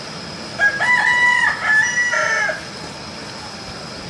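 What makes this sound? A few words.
rooster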